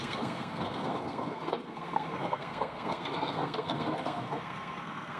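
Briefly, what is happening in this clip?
Diesel engines of a JCB 3DX backhoe loader and a tipper truck running steadily, with rocks scraping and knocking as the backhoe's bucket pulls them from the tipper's raised bed.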